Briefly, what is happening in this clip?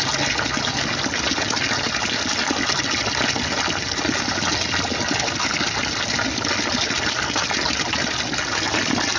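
Steady rushing of running water, even and unbroken throughout.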